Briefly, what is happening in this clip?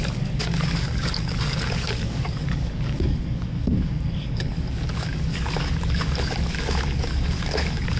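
Wet sand-cement clumps crumbling in the hands and being squished in water in a metal tray.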